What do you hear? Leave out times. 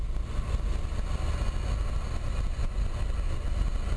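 Steady drone of a Fiat Ducato turbo-diesel camper heard from inside its cab at motorway cruising speed: a deep engine and road rumble with even road and wind noise over it.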